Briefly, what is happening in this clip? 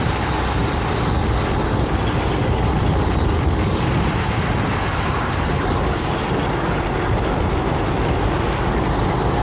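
Racing kart engine running at speed, a loud, steady, dense noise with no break.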